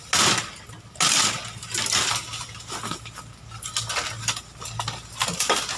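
Branches and leaves being pulled and handled, with two loud sudden crackles about half a second and a second in, then softer rustles and clicks.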